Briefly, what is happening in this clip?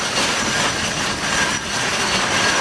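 Ruston steam excavator at work: its steam engine and winch gearing run with steady mechanical noise and high, steady whining tones.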